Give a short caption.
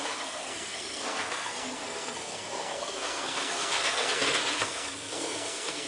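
Thomas the Tank Engine model locomotive running on the layout: its small electric motor whirs steadily, with the wheels running on the rails.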